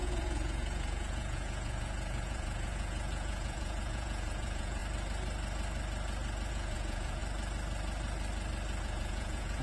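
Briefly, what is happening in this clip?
Diesel engine of a New Holland farm tractor idling steadily.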